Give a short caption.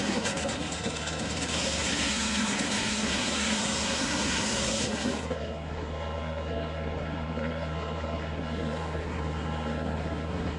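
PTO-driven stump grinder (Woodland Mills WG24) running on a Kioti DK40se diesel tractor, its cutter wheel chewing into a red pine stump over the steady low drone of the engine.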